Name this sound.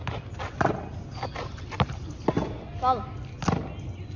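tennis ball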